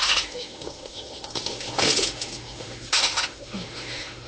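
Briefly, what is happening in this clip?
Metal ladle clinking and scraping in a large aluminium soup pot as green beans are dropped into the boiling broth, in a series of irregular clatters. Chickens cluck in the background.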